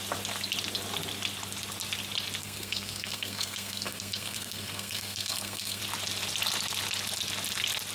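Nut-crusted fish fillets sizzling and crackling in hot oil in a frying pan, a dense patter of small pops over a steady hiss. It is the sound of a pan hot enough to seal the egg-and-nut coating straight away. The sizzle picks up near the end as a second fillet goes in.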